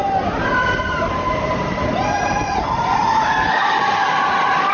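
Riders screaming in several long, wavering, overlapping cries over the steady low rumble of the Expedition Everest roller coaster train.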